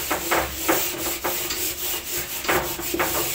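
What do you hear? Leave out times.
Whiteboard eraser rubbed back and forth over a whiteboard, a faint rubbing in short, irregular strokes as the writing is wiped off.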